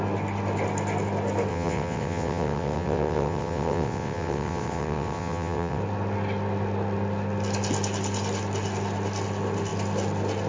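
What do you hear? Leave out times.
Wood lathe running with a steady motor hum while a hand-held gouge cuts the skin off a pineapple spinning on it.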